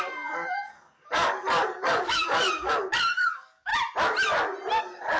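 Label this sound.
dog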